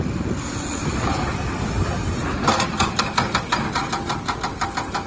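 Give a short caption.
Road-works noise.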